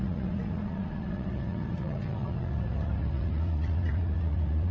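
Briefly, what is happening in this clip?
Steady low engine drone with indistinct voices over it, its pitch and level shifting abruptly where the footage cuts between clips.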